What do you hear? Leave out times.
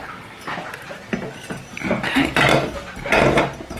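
Electrical tape being pulled off and pressed down, with hands and the battery pack knocking and scraping inside a ceramic teapot. There are a few sharp, louder crackles and knocks.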